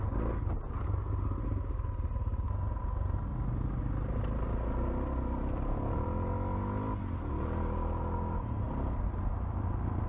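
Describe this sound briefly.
Dirt bike engine running hard on a sandy trail, heard from a camera on the bike, with wind and the clatter of tyres on dirt and gravel mixed in. The engine note rises and falls with throttle and gear changes.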